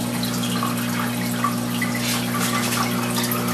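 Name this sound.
aquarium bubbler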